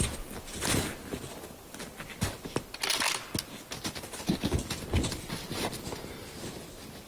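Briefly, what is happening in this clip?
Clothing rustling and scattered knocks and clicks as a person kneels and lies down prone on a shooting mat behind a rifle.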